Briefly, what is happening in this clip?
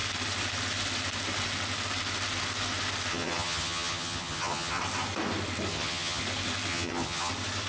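Stir-fry of vegetables and pork sizzling in a hot frying pan, a steady hiss.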